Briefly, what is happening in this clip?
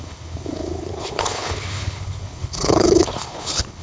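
Domestic cat purring steadily.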